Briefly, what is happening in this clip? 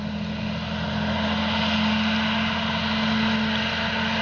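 John Deere 8345R tractor's diesel engine running steadily under load while it pulls a disc-and-tine cultivator through stubble, mixed with a dense, even noise from the implement working the dry soil.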